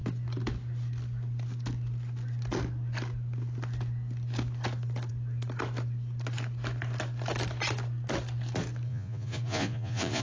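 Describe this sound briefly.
A plastic VHS clamshell case being handled and adjusted on carpet.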